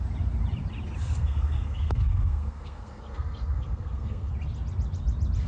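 Wind buffeting the microphone with an uneven low rumble, a single sharp knock about one and a half seconds in, and faint chirps of small birds.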